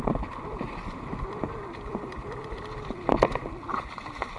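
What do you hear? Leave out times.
Mountain bike ridden fast over a dirt forest trail, heard from a rider-mounted camera: steady wind rush on the microphone and tyres on dirt and leaves, with frequent knocks and rattles from the bike as it hits bumps.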